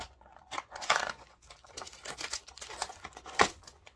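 The cardboard door of a papercraft advent calendar being pried and torn open by hand, and the item inside pulled out. It is an irregular run of crackling, rustling and small clicks, with the heaviest crinkling about a second in and a sharp snap a little past three and a half seconds.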